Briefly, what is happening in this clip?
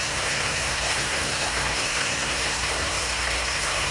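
Water fountain running.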